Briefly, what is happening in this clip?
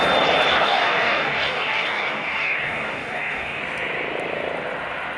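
Learjet business jet landing.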